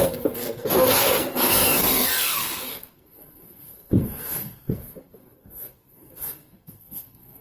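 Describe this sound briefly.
Cordless drill with a 3/8-inch bit boring through the fiberglass bulwark of a model ship hull, widening a pilot hole. The motor runs steadily with the bit grinding through, stops and restarts briefly a few times.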